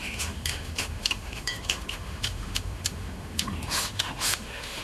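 People eating a meal of rice and meat: chewing and biting, with many short sharp clicks and taps scattered throughout.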